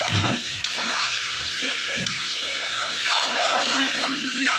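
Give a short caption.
Tomato-onion masala gravy sizzling in a nonstick frying pan on a raised flame as it is stirred with a spoon, with a few light clicks of the spoon against the pan.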